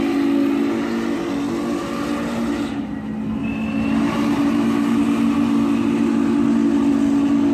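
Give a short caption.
Norfolk & Western 611's chime steam whistle blowing a short blast.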